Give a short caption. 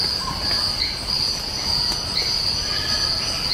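Steady high-pitched trilling of insects.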